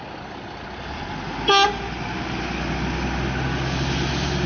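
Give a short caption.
Diesel engines of fire trucks running as one pulls slowly out of the station.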